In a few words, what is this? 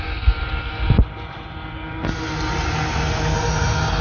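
RC boat motor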